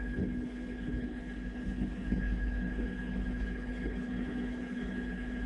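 A car ferry's engines and machinery running with a steady drone under a thin, steady high whine, and a rumble at the very bottom that rises and falls.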